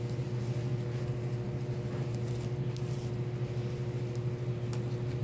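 A steady low machine hum, like a ventilation unit or appliance running, with a few faint soft ticks above it.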